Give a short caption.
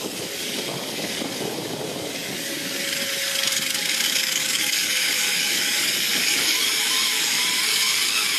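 Angle grinder's disc grinding into a steel rail: a loud hiss of the cut over a steady motor whine.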